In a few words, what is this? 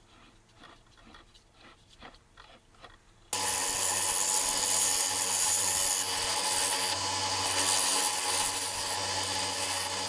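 wood lathe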